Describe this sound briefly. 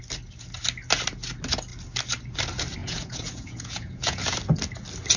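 Deck of oracle cards being shuffled by hand, overhand: a run of quick, irregular soft card slaps and rustles.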